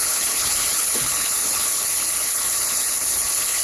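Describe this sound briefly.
Cooked beans, onion rings and a dried chile de árbol sizzling steadily in hot oil in a pan.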